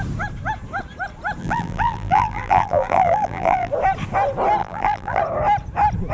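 Harnessed sled dogs yipping and barking in short, rising-and-falling yelps, about four a second at first, then several dogs joining in overlapping calls from about two seconds in. It is the excited clamour of a hitched team eager to start running.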